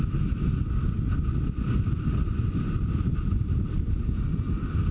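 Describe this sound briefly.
Wind from a paraglider's flight buffeting the camera microphone: a steady, loud low rumble with a fainter rushing hiss above it.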